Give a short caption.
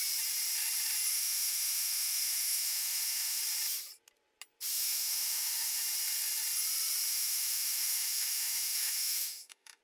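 Portable band saw cutting through a steel bracket in two runs, a steady high-pitched hiss with a faint whine.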